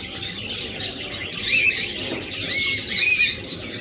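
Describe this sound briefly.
Small birds chirping over and over in short, quick, arched chirps, over a faint background hiss.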